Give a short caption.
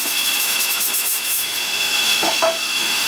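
Stiff flow-through parts-washer brush scrubbing the cast-iron bed of a Hercus 9" lathe, with solvent running over the metal.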